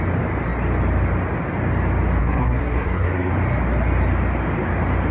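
Steady rumble and hiss on the deck of a tour boat under way: wind buffeting the microphone over the boat's engine and rushing water.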